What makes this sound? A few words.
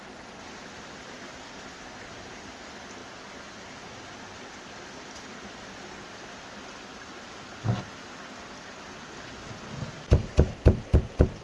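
mortar and pestle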